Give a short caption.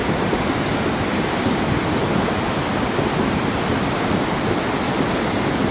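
A big river in flood, brown with landslide mud, rushing fast with a steady, loud roar of water.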